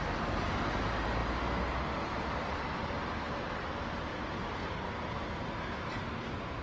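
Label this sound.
bus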